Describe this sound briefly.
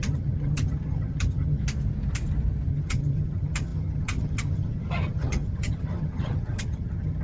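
Steady low rumble of a passenger bus's engine and road noise heard from inside the cabin.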